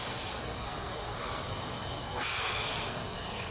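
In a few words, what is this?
breathing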